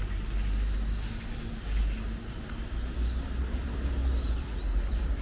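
Low steady rumble of road traffic, heavier from about a second in, with a few faint, short high bird chirps.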